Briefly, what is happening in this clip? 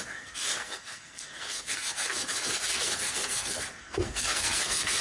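Magic eraser (melamine foam) rubbing back and forth on bare wood as pen writing is scrubbed off; faint.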